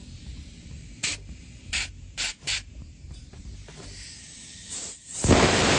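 Short bursts of air hissing at a pocket bike's small tyre, four in quick succession and another a little later. Near the end comes a loud rubbing rumble from a hand handling the phone close to its microphone.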